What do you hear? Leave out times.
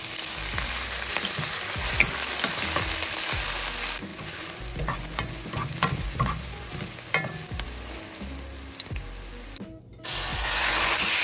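Food sizzling and frying in hot oil in a skillet, with utensil clicks and scrapes from stirring.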